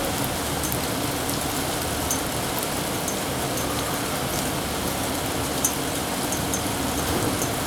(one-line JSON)
{"title": "Carrer de Joan Blanques, Barcelona, España - Rain25032020BCNLockdown", "date": "2020-03-25 16:00:00", "description": "Rain field recording made from a window during the COVID-19 lockdown.", "latitude": "41.40", "longitude": "2.16", "altitude": "65", "timezone": "Europe/Madrid"}